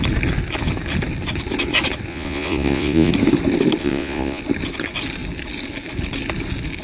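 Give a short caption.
Mountain bike ridden down a snowy, rough forest trail: wind rumbling on the camera microphone, with the bike rattling and clicking over bumps.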